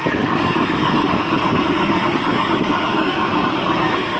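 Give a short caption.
HO scale model train running along the track, heard from the car carrying the camera.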